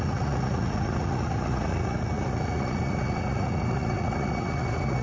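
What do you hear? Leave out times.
Helicopter engine and rotor noise: a steady drone with thin high whining tones.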